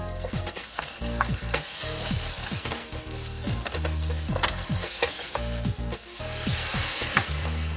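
Chili bean sauce and garlic sizzling in hot oil in a stainless steel skillet while a wooden spatula stirs and scrapes, with a steady sizzle and scattered pops and clicks.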